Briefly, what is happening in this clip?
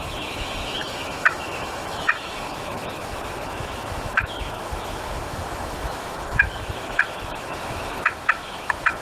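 Turkey clucking: short, sharp notes, sometimes singly and sometimes in quick runs of four or five, over a faint steady hush of woods.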